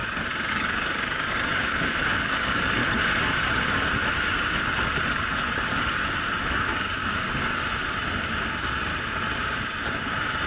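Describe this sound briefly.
Dirt bike engine running steadily while the bike rides along.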